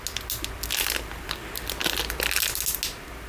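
Clear plastic wrapper crinkling as fingers squeeze a packaged foam squishy toy through it, in a few short spells of crackling with quieter pauses between, dying down near the end.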